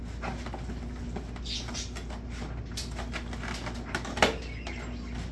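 Hands and a spoon working a garlic marinade into pork ribs in disposable aluminium foil pans: light irregular rustling, crinkling and scraping, with one sharper click about four and a half seconds in.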